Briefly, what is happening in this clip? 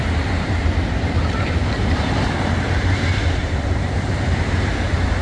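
Wind buffeting the microphone, a steady choppy low rumble, over the wash of small waves breaking on a shingle shore.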